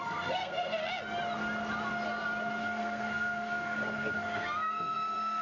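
Suspended looping coaster train being pulled up the lift hill: a steady mechanical hum from the lift drive. A rider lets out a short call at the start and a long held call about four and a half seconds in that lasts about two seconds.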